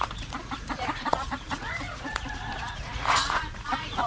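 Chickens clucking, many short calls overlapping one another.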